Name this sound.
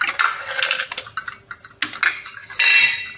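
idli stand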